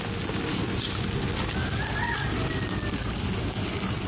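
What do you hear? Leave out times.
Open charcoal fire crackling and sizzling under whole chickens roasting on skewers: a steady hiss with scattered sharp pops.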